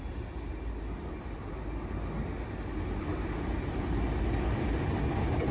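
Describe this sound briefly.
A train led by 44 class diesel-electric locomotive 4490 approaches and passes.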